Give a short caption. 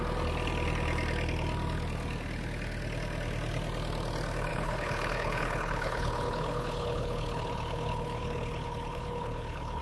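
IMT 565 tractor's diesel engine running steadily under load while pulling a plough through stubble.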